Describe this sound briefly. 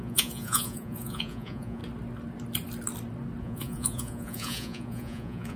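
Strawberry Pop Rocks crackling and popping in the mouth while being chewed, close to the microphone.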